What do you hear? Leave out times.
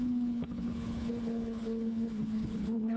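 Motorcycle engine running under way at a steady high note that rises and dips slightly with the throttle.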